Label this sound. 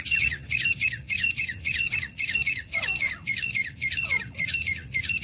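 francolin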